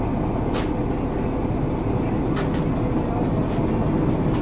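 Motor-driven steel drum machine running with a steady mechanical rumble, with a few sharp clicks, one about half a second in and one about two and a half seconds in.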